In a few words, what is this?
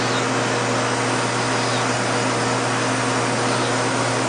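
hum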